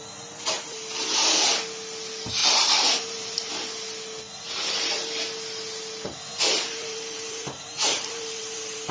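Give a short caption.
Numatic Henry vacuum cleaner running with a steady motor whine, broken by repeated short rushes of louder hiss and a few light knocks as the hose sucks up bits of tissue from the carpet.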